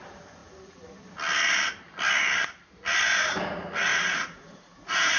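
Crow cawing: five harsh caws, each about half a second long and roughly a second apart, starting a little under one and a half seconds in.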